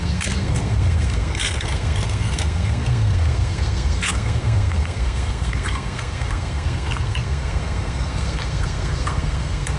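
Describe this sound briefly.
Scattered sharp clicks and taps from small objects being handled in the hands.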